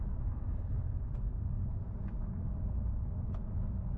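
Wind buffeting the microphone of a camera riding along on a bicycle: a steady low rumble, with a few faint ticks.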